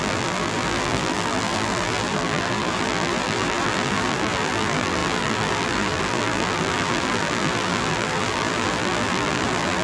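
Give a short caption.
River water rushing steadily over and between rocks, a continuous even splashing rush.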